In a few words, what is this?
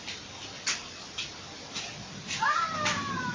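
cat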